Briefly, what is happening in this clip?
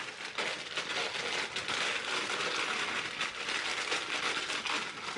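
Crinkly plastic snack bags of Takis rolled tortilla chips rustling and crackling as the chips are shaken out and pour onto a heap, with many small clattering crunches.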